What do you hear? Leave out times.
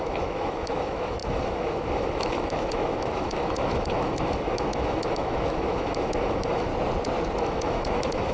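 Ride noise from a Giant Iguana mountain bike on a paved road: a steady rolling hum from the tyres and rushing air, with frequent small clicks and rattles from the bike. It grows slightly louder as the speed picks up.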